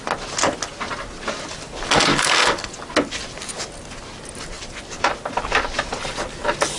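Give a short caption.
Small metal mounting hardware, bolts, nuts and washers, clinking and tapping irregularly as it is handled and fitted on a van's metal roof, with a few bursts of rustling.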